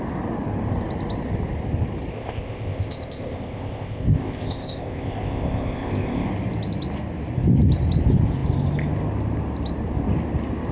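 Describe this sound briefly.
Roadside outdoor ambience.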